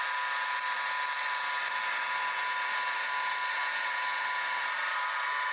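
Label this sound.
milling machine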